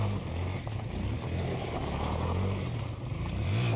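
Motorcycle engines running at low speed and revving, their pitch rising and falling, with a rise again near the end.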